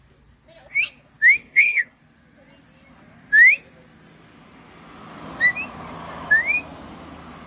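A string of short whistles, each a quick upward glide, about seven of them at uneven gaps. In the second half a low rushing noise slowly builds beneath them.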